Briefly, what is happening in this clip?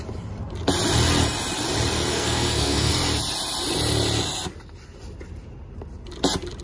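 Kansai Special flat seamer industrial sewing machine running at speed, stitching thick scuba (neoprene) fabric.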